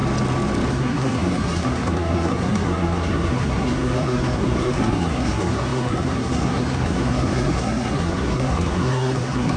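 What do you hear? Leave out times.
Kubota M4-071D tractor's diesel engine running steadily under load, driving a Woods BW12 batwing rotary mower, with a steady high whine over the engine's drone.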